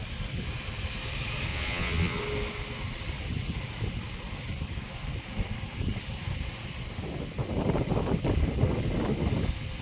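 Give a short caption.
Motorcycle engine running as the bike is ridden, a steady low rumble with wind on the phone's microphone.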